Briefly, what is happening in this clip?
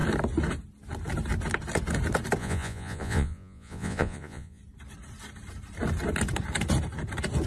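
Rabbit scrabbling in the corner of a wooden floor: rapid scratchy scrapes and clicks of claws on wood, in bursts with short pauses.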